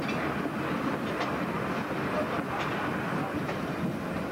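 A steam-hauled train of replica vintage carriages running along, heard from an open carriage on board: a steady rumble of wheels on the rails with a few faint, irregular clicks.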